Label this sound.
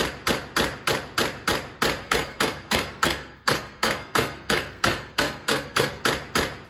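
pistol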